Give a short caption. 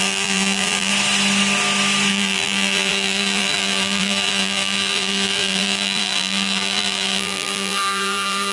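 HOLZ-HER Arcus 1334 edgebanding machine running.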